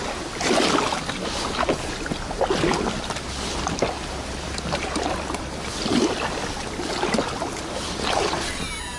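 Kayak paddle strokes dipping and splashing in the water beside an inflatable packraft, about one stroke a second. Near the end comes a brief whir from the fishing reel as a cast goes out, then a sharp click.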